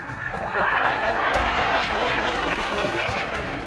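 F-22 Raptor's twin Pratt & Whitney F119 jet engines heard as the fighter flies overhead: a loud rushing noise that swells about a second in, holds steady, then eases slightly near the end.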